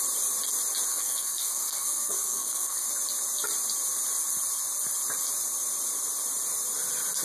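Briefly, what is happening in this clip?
Thin stream of water trickling steadily from a bathtub spout onto a cat's fur and into the tub, with small scattered ticks of splashing.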